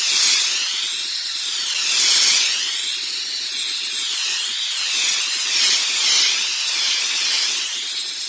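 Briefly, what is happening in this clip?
Effervescent aspirin tablet fizzing in water: a steady hiss of bursting bubbles.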